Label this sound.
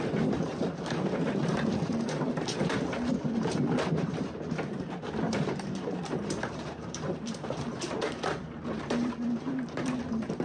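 mahjong tiles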